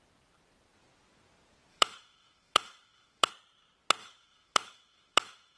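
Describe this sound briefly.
A short, faint shot-timer beep.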